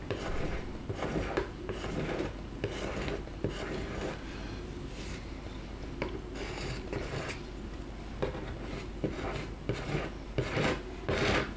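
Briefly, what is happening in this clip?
Metal scraper drawn over a snowboard's base in many short, irregular strokes, shaving off excess hardened P-tex from a filled gouge a thin layer at a time.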